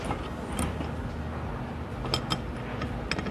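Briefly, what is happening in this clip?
Scattered light metallic clicks and taps as a bolt is worked through the holes of a metal boom tube and its boom connector.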